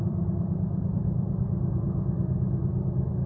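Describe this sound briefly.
GE Evolution-series diesel locomotives working hard under a loaded coal train on a steep upgrade, heard from a distance: a steady low engine drone that slowly grows louder.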